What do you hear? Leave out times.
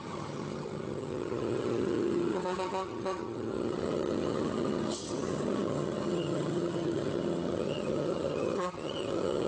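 Heavy trucks, cars and motorcycles passing through a hairpin bend one after another, their engines rumbling.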